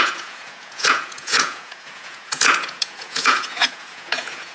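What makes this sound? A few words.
knife cutting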